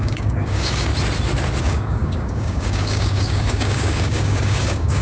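Outdoor background noise: a steady low hum with a brief rustle about a third of half a second in.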